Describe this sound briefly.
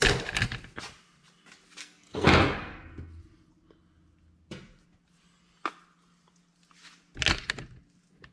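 Several irregular thuds and clunks, about five in all.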